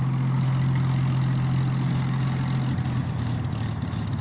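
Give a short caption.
Rolls-Royce Merlin V12 engines of a Hawker Hurricane and a Supermarine Spitfire idling steadily.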